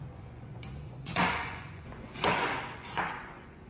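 Chef's knife cutting the rind off a pumpkin chunk: three downward strokes about a second apart, each ending in a sharp knock on an end-grain wooden cutting board.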